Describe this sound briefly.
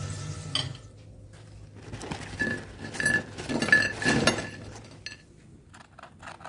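French fries dropping from a paper towel onto a glass plate: several light taps, with a short clinking ring from the glass.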